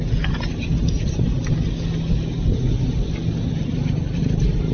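Outdoor wind rumbling on the microphone, a steady low rumble, with a few faint clicks as the shell is picked up and handled.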